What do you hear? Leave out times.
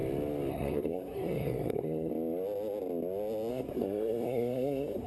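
GasGas 300 EC two-stroke enduro engine heard on board, close to the rider, under constantly changing throttle.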